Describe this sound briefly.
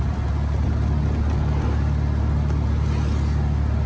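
A convoy military vehicle's engine running at a steady speed with a constant low drone and road noise.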